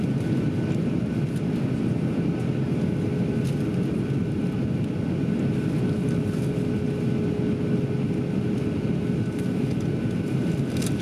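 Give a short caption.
Steady cabin noise inside a Boeing 737-800 on its descent: the rush of air and the drone of its CFM56-7B turbofan engines, heard from a seat by the wing, with a faint steady tone running through it.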